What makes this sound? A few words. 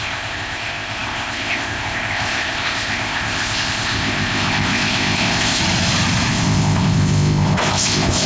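passenger train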